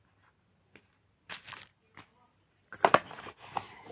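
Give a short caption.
Handling noise from a small cardboard watch box and its packaging.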